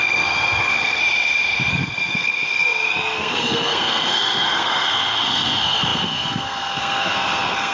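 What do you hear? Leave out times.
The twin Snecma M88 turbofans of a Dassault Rafale B fighter jet taxiing at low power: a steady high whine over an uneven low rumble.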